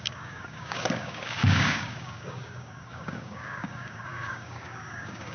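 A single loud thump about one and a half seconds in, with a couple of smaller clicks before it, over a faint outdoor background with a few soft chirping calls.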